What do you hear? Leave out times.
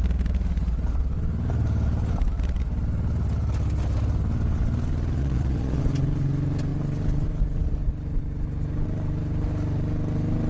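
Motorcycle engine running at low speed on a rough gravel track, its revs rising and falling as the rider works the throttle, with scattered knocks and rattles from the bike going over the stones.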